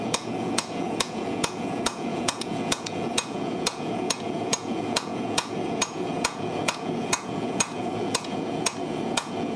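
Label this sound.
hammer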